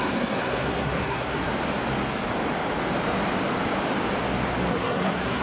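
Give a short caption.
Steady noise of city road traffic mixed with an MTR M-Train electric metro train rolling slowly along an elevated track.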